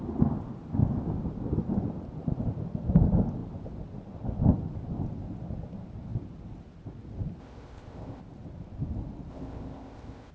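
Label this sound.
rumble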